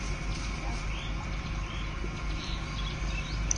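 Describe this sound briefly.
Pond water trickling and sloshing as a wet cast net is hauled up out of the water by its rope.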